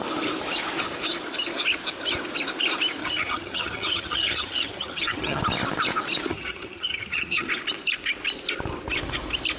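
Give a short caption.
Chukar partridges calling in fast runs of repeated clucking notes, several birds overlapping.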